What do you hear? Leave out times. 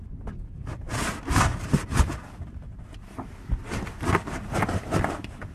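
Irregular rustling and scraping inside a cardboard box, from a person shifting about and handling a camera against the cardboard walls, with a few louder scrapes and knocks.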